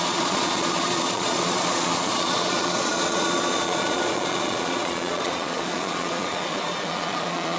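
Liectroux B6009 robot vacuum cleaner running on carpet: a steady motor hum and whine with a hiss of suction, slowly getting quieter as it drives away. A brief click about five seconds in.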